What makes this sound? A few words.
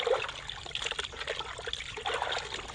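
water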